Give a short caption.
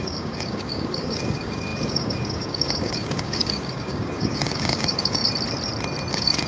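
Bicycle in motion on a paved bike path.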